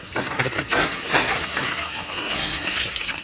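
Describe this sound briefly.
Irregular wet squelching and sloshing of mud and water as a dung beetle shoves its dung ball through a muddy puddle.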